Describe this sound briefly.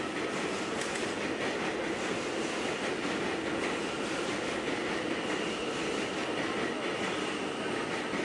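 New York City subway train moving along the station platform: a steady run of wheel-on-rail noise with a faint high whine over it.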